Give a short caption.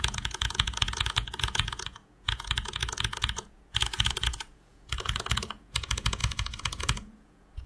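Typing on a Leopold FC750R tenkeyless mechanical keyboard with Superlube-lubed Cherry MX Red linear switches and PBT keycaps.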